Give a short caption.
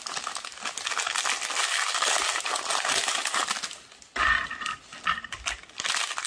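Plastic biscuit wrappers crinkling as they are torn open and handled.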